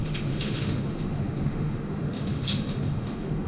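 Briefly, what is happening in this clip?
Shells of hard-boiled eggs being cracked and peeled by hand: scattered small crackles and ticks over a steady low hum.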